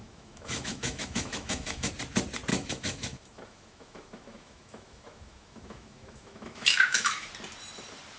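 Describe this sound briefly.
Kitchen utensils clinking and scraping against a glass mixing bowl and dishes.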